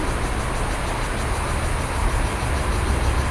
鹿鳴橋, Beinan Township - Embankment side
Stream, Traffic Sound